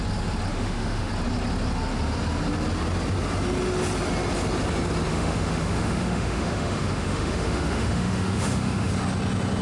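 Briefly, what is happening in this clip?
Diesel engine of the bus being ridden, heard inside the cabin, idling with a steady drone.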